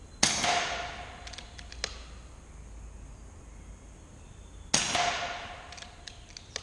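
Two air rifle shots about four and a half seconds apart, each a sharp crack with a short echo off the range building, followed by a few faint clicks.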